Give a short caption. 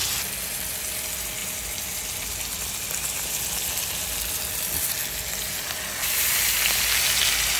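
Tomahawk steak searing in a hot pan of foaming butter and thyme.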